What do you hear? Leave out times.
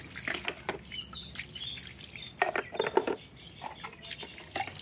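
Water splashing and dripping as plastic toy cars and trucks are rinsed by hand in a shallow puddle, in irregular surges, with short knocks of hard plastic.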